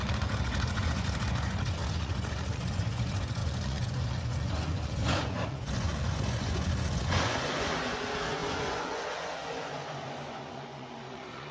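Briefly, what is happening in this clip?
Supercharged nostalgia drag-racing engines running at full volume, revving and pulling down the strip.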